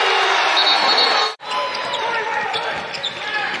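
Basketball arena crowd noise, louder in the first part, cut off abruptly about one and a half seconds in, then quieter arena sound with the sounds of play on the court.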